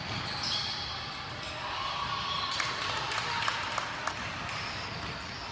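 A basketball dribbled on a hardwood gym floor, a few bounces about halfway through. Sneakers squeak in short high squeaks over a steady background of voices.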